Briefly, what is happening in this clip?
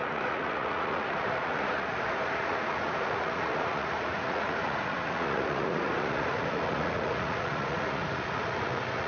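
Cessna Citation 650 business jet at takeoff power on its takeoff roll and lifting off, its twin TFE731 turbofans making a loud steady jet noise with a thin steady whine.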